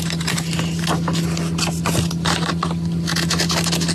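Craft scissors snipping through paper strips glued onto card stock, a quick run of small faint snips and paper rustles, over a low steady hum.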